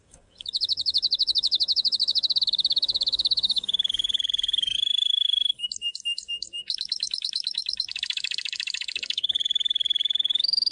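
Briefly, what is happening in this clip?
Domestic canary singing.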